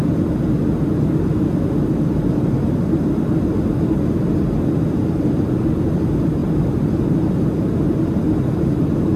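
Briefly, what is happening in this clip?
Steady, low cabin noise inside a Boeing 737-700 on approach: the rush of air past the fuselage and the hum of its CFM56-7B jet engines.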